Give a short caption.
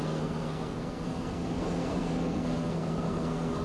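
Kawasaki Ultra 310LX jet ski's supercharged four-cylinder engine running steadily at speed, a constant drone over the rush of wind and water.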